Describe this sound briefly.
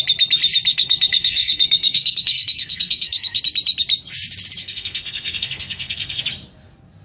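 Lovebird singing: a short, rapid chattering trill.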